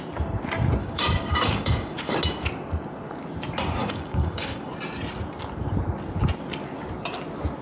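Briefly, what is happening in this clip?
Metal spoon and ceramic dishes clinking and scraping as a bowl of fish head soup is pulled closer and the fish head picked at with the spoon. Scattered small clicks.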